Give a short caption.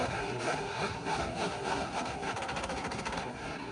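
A motorcycle engine being revved repeatedly. It gives two quick blips.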